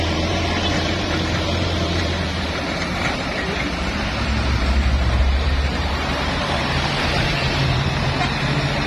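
Two loaded Mitsubishi Fuso diesel cargo trucks pulling uphill under heavy load, their engines making a deep, steady drone. The drone swells about halfway through as the nearer truck passes, and a second, slightly higher engine note comes in near the end from the following truck, which is belching black smoke as it labours.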